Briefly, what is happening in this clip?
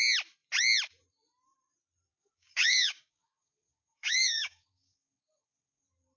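Piping crow (Sulawesi crow) giving harsh, loud calls while held in the hand: five in quick succession.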